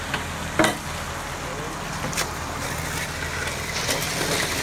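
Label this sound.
concrete mixer truck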